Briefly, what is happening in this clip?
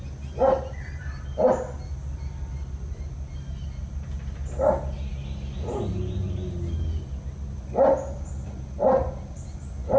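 A dog barking in single sharp barks: a few spaced-out barks.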